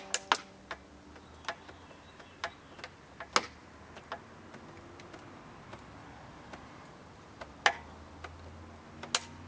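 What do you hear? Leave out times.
Microwave oven casing straining under a tyre inner tube swelling with water pressure inside it, giving off sharp, irregular cracks and pops. Some come singly and some in quick clusters as the casing bows outward.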